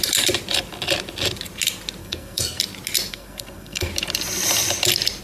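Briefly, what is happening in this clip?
Small screwdriver working out the tiny screws of a hard disk drive's platter clamp: faint, irregular metal clicks, ticks and short scrapes of tool on screw head and clamp.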